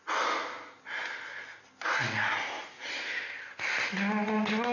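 A man's loud, heavy gasping breaths, several separate noisy gasps, then a drawn-out moaning cry from about four seconds in: an overwhelmed, emotional reaction.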